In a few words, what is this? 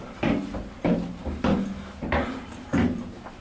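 knocks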